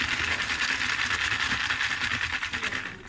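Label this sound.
ice stirring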